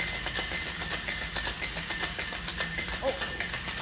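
Metal cocktail shaker tin being shaken hard, its contents rattling in a fast, continuous clatter that pulses a few times a second. The hard shake breaks up fresh mint in the drink.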